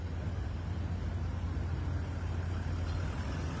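Toyota Land Cruiser 79's V8 turbo engine idling, a steady low rumble.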